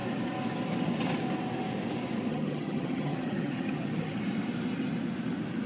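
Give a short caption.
Steady engine and machinery drone of a self-propelled windrower cutting hay, heard from inside the cab of a following vehicle.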